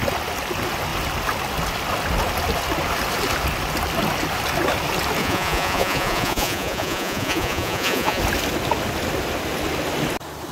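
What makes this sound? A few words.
stream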